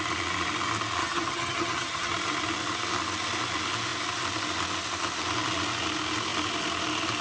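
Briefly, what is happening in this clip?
Kimo 20V cordless pole chainsaw running at full speed, its 8-inch chain cutting steadily through a 4x4 of softwood lumber clamped in a vise.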